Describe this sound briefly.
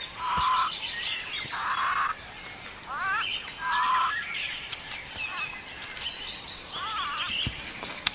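Forest birds calling and chirping at once.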